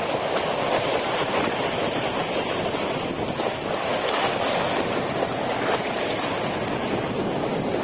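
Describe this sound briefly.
Shallow water lapping and washing over a pebble shore, with splashing from a dog wading and dunking its head in the water.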